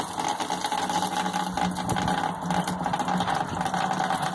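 Small pump humming steadily while cooled wort pours from a copper pipe and splashes into a plastic fermenter bucket, filling the fermenter.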